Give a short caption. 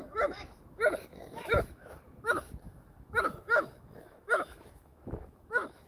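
Small dog barking repeatedly in short yaps, irregularly spaced and often in quick runs of two or three.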